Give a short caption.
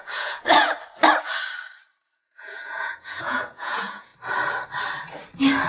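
A person's breathy vocal sounds without words.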